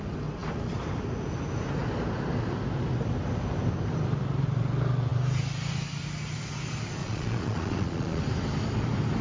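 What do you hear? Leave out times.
Diesel buses and other traffic passing on a wet road.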